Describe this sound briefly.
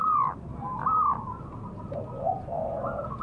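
Zebra dove (perkutut) cooing.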